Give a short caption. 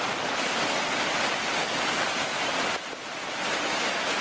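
Creek water rushing over a rock ledge in a small rapid: a loud, steady whitewater rush.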